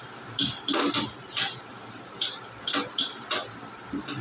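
Marker pen writing on a whiteboard: a string of short, separate squeaks and taps, about one stroke every half second, the strongest about a second in.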